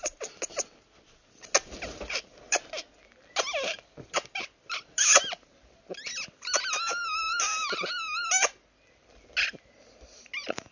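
Blue-and-gold macaw making a run of short clicks and scratches as it works its beak at cloth, then a wavering, warbling call lasting about two seconds, starting about six and a half seconds in, with a few more clicks after.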